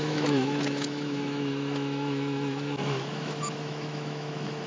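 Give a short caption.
A run of short clips of diesel tractor and backhoe loader engines running, each cut off abruptly and replaced by another.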